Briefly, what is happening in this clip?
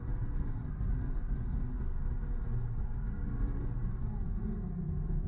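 Diesel engine of a John Deere 329E compact track loader running steadily.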